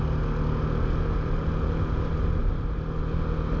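Bajaj Pulsar 200NS motorcycle's single-cylinder engine running at a steady cruising speed, one even engine note under a constant rush of wind and road noise.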